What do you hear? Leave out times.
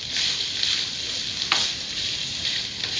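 Sliced shallots and ginger sizzling in hot oil in a pan, with a spatula scraping and tapping against the pan as they are stirred. A few sharper knocks come along the way.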